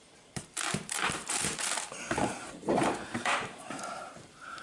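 Gritty scraping and crunching of packed soil and roots as a bonsai's root ball is pried loose from its pot, several rough strokes in the first three and a half seconds, then quieter.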